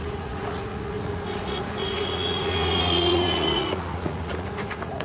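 Road traffic: a motor vehicle running past with a steady low hum, and a high whine from about two seconds in that sinks slightly and stops about four seconds in.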